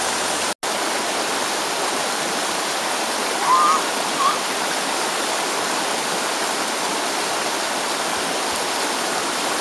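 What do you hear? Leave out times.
Yarra River rapids running over rocks: a steady rush of water.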